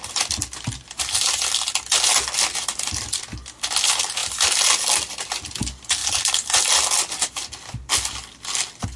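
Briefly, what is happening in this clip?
Foil Panini Select card-pack wrappers crinkling and tearing open, in repeated rustling bursts, with small clicks and slides of a stack of trading cards being handled in between.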